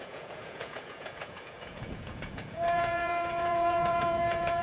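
Train running on rails with a rhythmic clickety-clack. About three seconds in, a long steady whistle tone starts and holds.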